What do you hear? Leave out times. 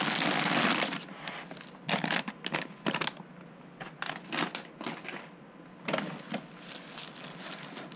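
Clear plastic packaging bag crinkling and rustling continuously as a pair of boxing gloves is worked out of it by hand.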